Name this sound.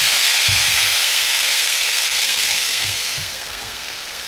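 sizzling pan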